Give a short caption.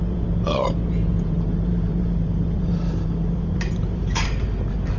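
A man burping.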